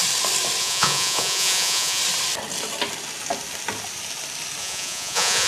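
Diced onions sizzling in oil in a stainless steel pot while being stirred with a wooden spoon. About two and a half seconds in, the sizzle drops as diced carrots, celery and other vegetables are tipped in, with a few light knocks, and it grows louder again near the end.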